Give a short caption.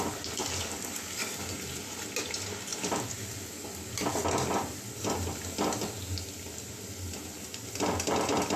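Moringa-leaf and rice-flour fritters sizzling in hot mustard oil in a metal wok.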